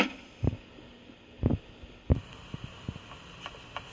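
Knocking at a door: three dull knocks spaced roughly a second apart, followed by a few lighter taps.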